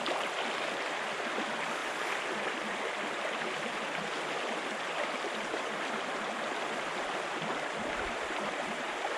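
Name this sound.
stream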